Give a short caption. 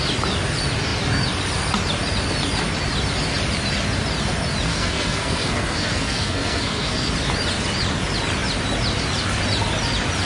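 Outdoor ambience: many short, high bird chirps over a steady low rumble.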